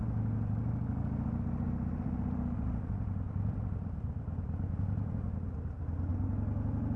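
Harley-Davidson V-twin engine running at low revs as the motorcycle rolls slowly in traffic, a steady low engine note that rises and falls a little with the throttle.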